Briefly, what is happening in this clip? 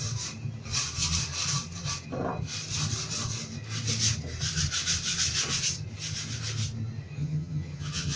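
Hand-sanding the edge of a plywood panel.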